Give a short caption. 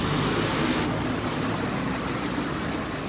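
Road traffic: a car passing close by.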